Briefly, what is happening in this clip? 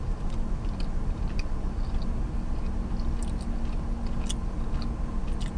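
A person chewing a mouthful of soft fish sandwich (Filet-O-Fish), with small wet mouth clicks scattered throughout, over a steady low hum.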